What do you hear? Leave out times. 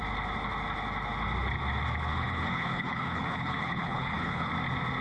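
Oliver tractor engine running steadily. Its tone changes abruptly several times.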